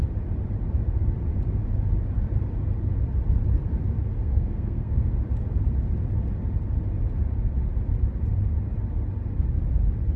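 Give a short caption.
Steady low rumble of a car driving, engine and road noise heard from inside the cabin.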